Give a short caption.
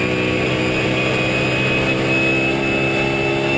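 BMW Z4 GT3's 4.4-litre V8 racing engine running hard at high revs, heard from inside the cockpit.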